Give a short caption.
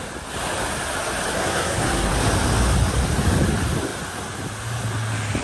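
Small SUV wading through deep floodwater at a ford.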